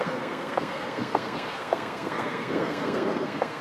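City street ambience: a steady hum of noise with scattered, irregular sharp clicks.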